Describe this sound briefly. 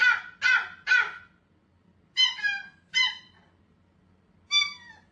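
Puppy barking at a closed door.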